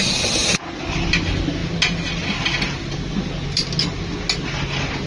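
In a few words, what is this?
boiling water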